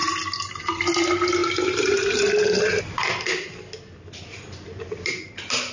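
Hot water is poured from a steel pot into a steel-lined insulated water bottle, its pitch rising steadily as the bottle fills. About three seconds in, the pouring stops and a few sharp plastic clicks follow as the cap is fitted and the flip lid is snapped shut.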